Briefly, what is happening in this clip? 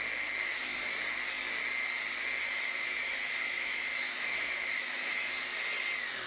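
Electric random-orbital polisher with a white waffle foam pad running steadily with a high whine as it buffs fine polish into painted motorcycle bodywork, the final polishing stage.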